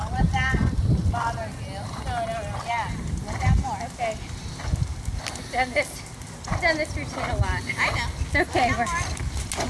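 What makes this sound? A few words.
horse hooves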